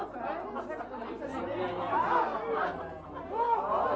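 Several people talking at once: the chatter of a seated audience in a room.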